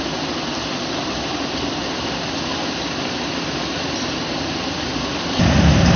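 Steady background hiss of a room with no distinct event. Near the end a louder low rumble sets in.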